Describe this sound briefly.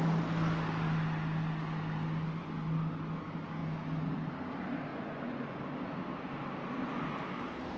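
Road traffic on a street.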